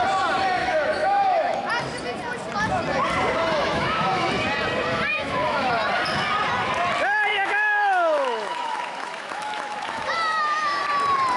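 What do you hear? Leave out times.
A basketball being dribbled on a hardwood gym floor, with repeated bounces, under steady chatter and shouts from players and spectators in a large, echoing gym.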